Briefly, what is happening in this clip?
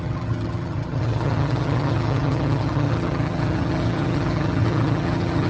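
Troy-Bilt walk-behind lawn mower's small gasoline engine pull-started after storage.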